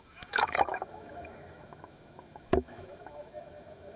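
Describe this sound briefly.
Muffled water sloshing and gurgling around a camera filming at and below the surface.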